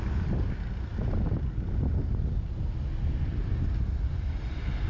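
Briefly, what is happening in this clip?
Steady road and wind rumble from a vehicle travelling along a highway. Three other vehicles swell up and pass by.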